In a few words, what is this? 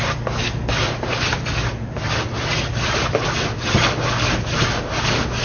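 chalk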